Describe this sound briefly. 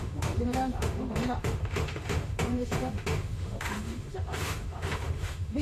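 Irregular sharp taps and knocks of a steel trowel on concrete hollow blocks and mortar as a block wall is laid, with voices talking in the background.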